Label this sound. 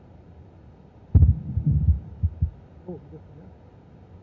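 microphone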